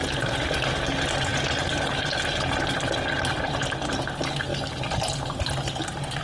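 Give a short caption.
Soy sauce pouring from a bottle into a hot saucepan of sautéed onion, garlic and ginger with caramelized sugar, deglazing it. The pour runs as a steady liquid rush with fine crackling.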